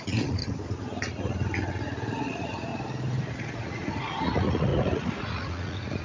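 Motor vehicle engine running close by amid street traffic noise, a steady low hum that swells louder about four to five seconds in.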